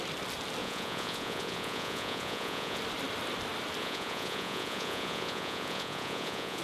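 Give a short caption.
Steady rain falling onto standing water on pavement, with many small splashes of single drops.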